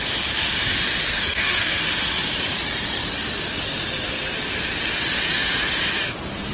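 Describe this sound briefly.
Light clicks and taps of a plastic RC car chassis being handled.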